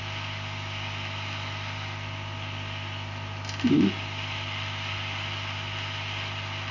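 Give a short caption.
Aoyue INT852A+ hot air rework station running, a steady hum with a faint hiss of air from its handpiece, while small transistors are heated off a circuit board.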